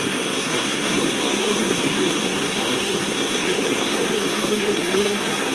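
A dozen fidget spinners spinning at once on a hard tabletop, their bearings and blades making a steady whirring drone.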